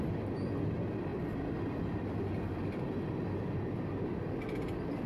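Freight cars of a mixed freight train rolling past at close range: a steady, loud rumble and clatter of steel wheels on the rails.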